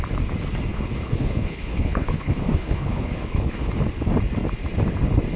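Mountain bike riding down a rocky dirt trail: tyres rolling over loose stones, with frequent rattling clicks and knocks from the bike over a steady low rumble.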